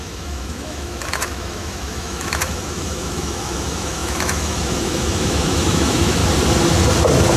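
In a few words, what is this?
freight train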